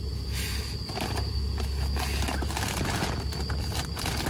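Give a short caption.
Plastic bags and food packaging rustling and crinkling as they are handled, a scatter of short irregular crackles, over a steady high insect chirr from outside.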